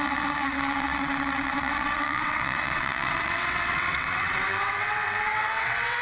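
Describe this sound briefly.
Yamaha R6's inline-four engine at high revs on track.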